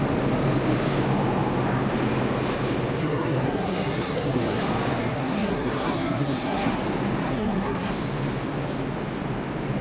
Trains Arriving and Departing (NYC Subway)
Trains arriving and departing. NYC Subway.
*If an MTA announcement is included in this recording, rights to use the announcement portion of this audio may need to be obtained from the MTA and clearance from the individual making the announcement.
nyc, station, subway, new-york, underground, field-recording, train, mta